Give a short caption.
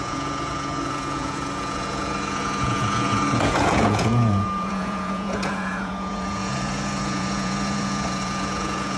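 Roomba robot vacuum running in place.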